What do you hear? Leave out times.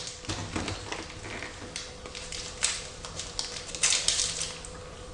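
Plastic sweets packet crinkling and rustling in irregular bursts as it is handled and opened, with scattered small clicks.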